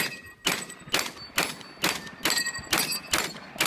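Shotgun fired nine times in quick succession at steel plate targets, about two shots a second, with a short metallic ring after several shots as the plates are hit.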